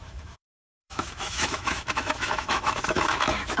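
Cardboard of a small Priority Mail flat-rate box being handled and turned over in the hands: a run of scratchy rubbing, flap noises and light taps, starting about a second in after a moment of dead silence.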